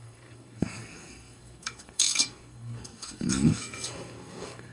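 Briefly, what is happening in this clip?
Scattered metallic clinks and taps as an oil burner motor's blower wheel and an Allen wrench are handled to set and tighten the wheel on the shaft.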